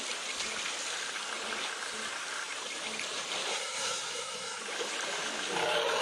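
Water splashing in a burst lasting about a second near the end as a baby elephant moves in a muddy waterhole, over a faint steady outdoor hiss.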